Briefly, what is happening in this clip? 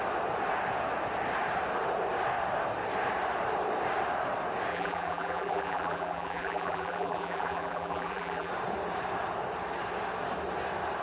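Large football stadium crowd: a steady, continuous din of many voices.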